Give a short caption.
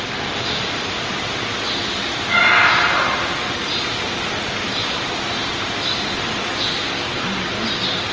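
Steady background hiss of indoor ambience.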